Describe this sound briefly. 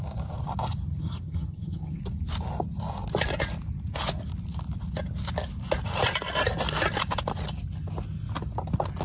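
Small knife cutting and trimming raw green banana against a stainless steel plate: irregular clicks and scrapes of the blade, in short clusters, over a steady low rumble.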